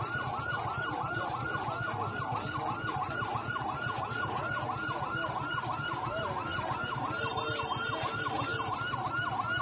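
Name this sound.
siren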